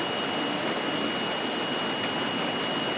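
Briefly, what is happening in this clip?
Small mountain stream rushing and splashing over rocks and little cascades, a steady even noise.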